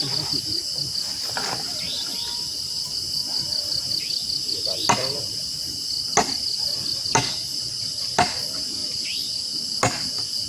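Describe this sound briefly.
Night insects, crickets, trilling steadily in a high, even chorus.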